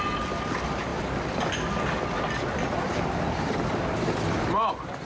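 Busy city street background: steady traffic noise with indistinct voices, and a short, loud rising-then-falling tone about four and a half seconds in.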